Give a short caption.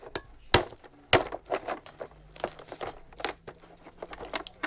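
Kitchen knife cutting through a large crab's shell and legs on a plastic plate: a run of irregular sharp cracks, snaps and clicks of the shell breaking.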